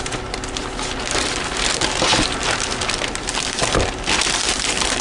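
A clear plastic bag holding a jersey crinkles and rustles as it is handled. There is a sharp tap about four seconds in.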